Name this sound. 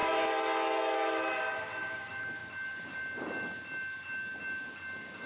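train horn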